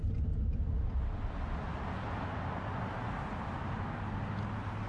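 Low road rumble inside a moving truck, which gives way after about a second and a half to a steady outdoor hiss of road traffic.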